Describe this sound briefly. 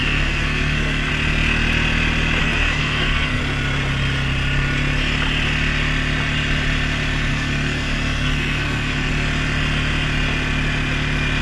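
ATV engine running while riding, a steady drone whose pitch rises and falls slightly a few times as the throttle changes.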